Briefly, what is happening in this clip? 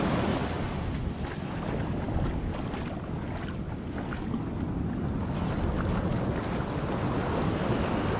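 Small ocean waves breaking at the shore and foam washing up the sand.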